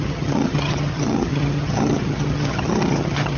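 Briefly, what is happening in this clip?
Domestic cat purring close up.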